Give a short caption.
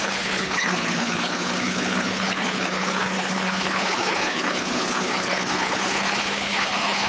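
An Allis-Chalmers HD-5 crawler loader's Detroit Diesel 2-71, a two-cylinder two-stroke diesel, runs steadily while the loader dumps and digs. Its pitch drops and recovers a few times as the load changes.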